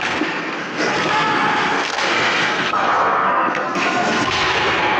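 Ice hockey skate blades scraping and carving the ice close to the net, a loud hiss that grows about a second in, with a couple of sharp clacks of sticks or the puck.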